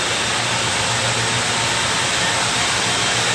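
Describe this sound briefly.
Circular knitting machines running.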